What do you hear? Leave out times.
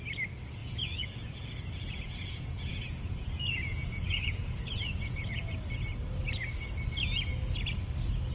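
Small birds chirping repeatedly in short notes over a low steady rumble.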